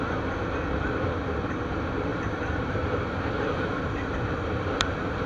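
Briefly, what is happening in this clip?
Motorcycle riding at steady speed: the engine running under a steady rush of wind over the camera.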